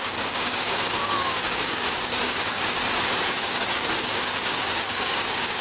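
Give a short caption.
Waterfall cascading down rock ledges into a pool: a steady, dense rush of falling and splashing water.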